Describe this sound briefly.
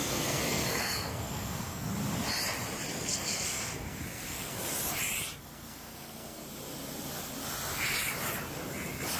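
Car dryer blower running, pushing air through a hose to blow water off car paint: a steady rush of air with a low motor hum, rising and falling in loudness as the nozzle moves over the panels.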